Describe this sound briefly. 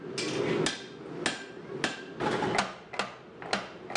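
A 50 lb Little Giant power hammer forging a hot knife blank: runs of rapid, evenly spaced blows of the ram on the steel, with stretches of steady machine noise between runs.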